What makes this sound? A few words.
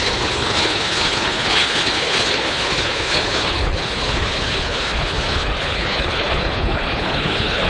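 airplane engine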